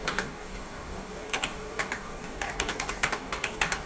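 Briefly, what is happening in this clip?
Typing on a computer keyboard.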